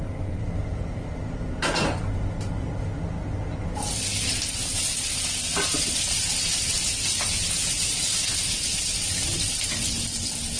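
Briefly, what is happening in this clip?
Sliced onions frying in a little oil in a wok.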